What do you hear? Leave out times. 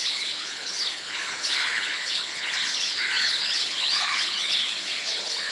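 Many small birds chirping continuously.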